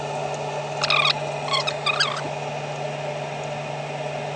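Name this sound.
clamps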